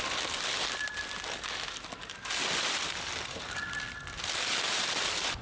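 A roll of woven wire fence being tilted and shifted over dry fallen leaves: a crinkling rustle of leaves and wire mesh, with two louder scraping swells, about two and a half and four and a half seconds in.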